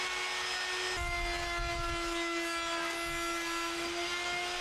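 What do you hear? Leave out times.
A small electric motor running steadily with a high whine.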